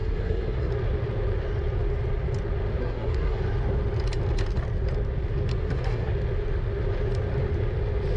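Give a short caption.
Wind rumbling on the microphone of a moving e-bike, with a steady hum throughout.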